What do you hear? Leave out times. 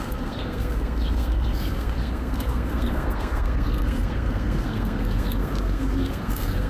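Small birds chirping over and over, short quick downward notes, above a steady low rumble.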